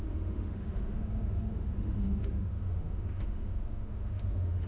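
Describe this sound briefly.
Steady low rumble of a log truck's engine and road noise.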